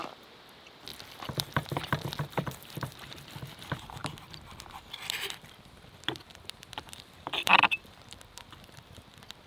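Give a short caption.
Steel knife and fork cutting a grilled tomahawk steak on a wooden cutting board: a run of small clicks and scrapes.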